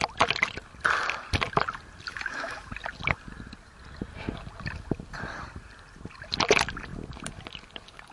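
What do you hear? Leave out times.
Choppy sea water sloshing and splashing against a camera held at the surface, with irregular slaps of small waves.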